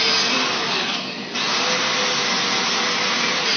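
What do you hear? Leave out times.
Electric angle grinder with a wire wheel running against a rusty steel rear-axle housing, scrubbing off rust and scale.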